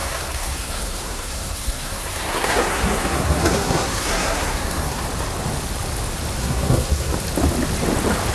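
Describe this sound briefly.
Thunderstorm: steady rain falling.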